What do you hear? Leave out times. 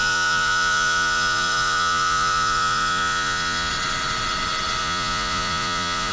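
Electric motor of a Wilo pump running with a loud, steady high-pitched whine, an abnormal noise from the motor.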